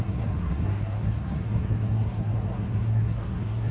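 Boat engine running steadily with a low rumble.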